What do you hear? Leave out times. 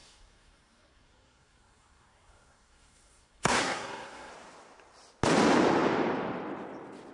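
Dum Bum single-shot firework going off: a sharp bang from the tube.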